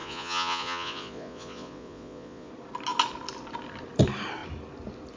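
Close-miked chewing of a crunchy hard-shell taco: a burst of crunching about half a second in, then scattered mouth clicks and smacks, the loudest a little after four seconds.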